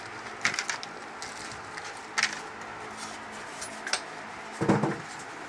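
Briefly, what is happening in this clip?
Plastic packaging crinkling while a small white plastic tool box is opened and handled.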